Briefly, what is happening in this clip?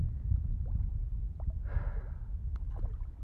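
A hooked pike thrashing and splashing at the surface as it is drawn to the bank.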